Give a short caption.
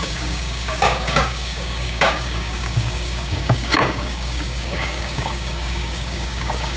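Baby opossum chewing and smacking its food with its mouth open: scattered wet clicks that come in small clusters.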